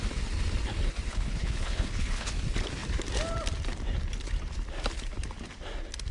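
Mountain bike riding fast down a steep, rocky trail covered in wet leaves: heavy wind rumble on the camera mic, tyres hissing through the leaves, and the bike knocking and rattling over rocks and roots. A brief high tone sounds about three seconds in.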